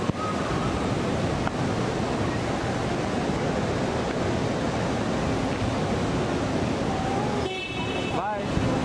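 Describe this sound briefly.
A steady, loud rushing hiss with no rhythm or pitch.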